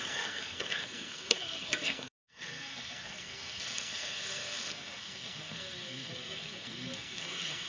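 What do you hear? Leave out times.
Cauliflower, potato and chicken sizzling in an iron kadai while a ladle stirs and scrapes them, with sharp knocks of the ladle against the pan.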